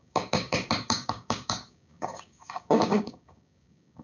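Quick clip-clop of hoofbeats, about five knocks a second, breaking into a few scattered knocks and one louder, longer knock about three seconds in.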